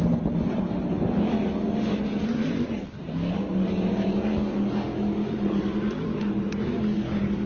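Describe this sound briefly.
Powerboat engine running steadily at speed.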